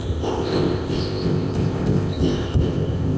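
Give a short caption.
Squash rally.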